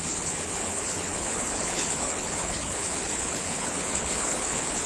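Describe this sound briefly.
Heavy rain pouring steadily, an even hiss with no let-up.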